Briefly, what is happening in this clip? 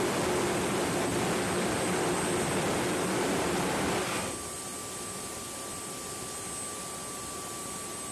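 Homemade gas-turbine jet engine on a mobility scooter running at high power with its afterburner lit.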